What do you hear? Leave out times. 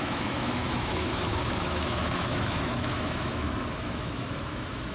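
A road vehicle passing on the street.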